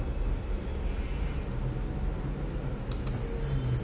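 Steady low hum with two sharp clicks a fraction of a second apart about three seconds in.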